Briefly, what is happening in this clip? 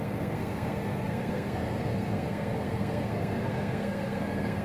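Farm tractor's diesel engine running steadily as the tractor drives across the field, heard from the driver's seat as an even, unbroken low drone.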